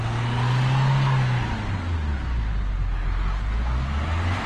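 Nissan Evalia van's engine revving while its tyres spin without grip on the icy road; the engine note drops sharply about two seconds in, holds low, then picks up again near the end.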